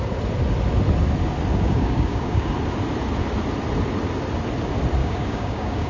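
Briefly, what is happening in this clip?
A house fully engulfed in flames, burning with a steady, loud rushing noise.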